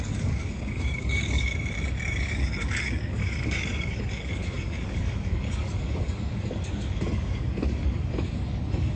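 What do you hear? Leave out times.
Freight train of tank cars rolling past: a steady rumble of steel wheels on rail.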